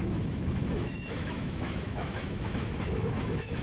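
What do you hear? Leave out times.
Freight train of tank cars rolling past close by: a steady, loud noise of steel wheels on rail with clickety-clack over rail joints and short high wheel squeals.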